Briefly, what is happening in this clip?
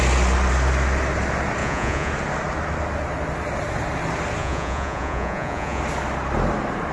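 Heavy diesel trucks and cars passing close by on a highway, with engine rumble and tyre noise.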